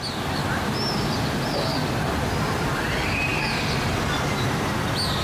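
Outdoor ambience: a steady low background hum, fading in at the start, with faint scattered bird chirps and one longer arching call about three seconds in.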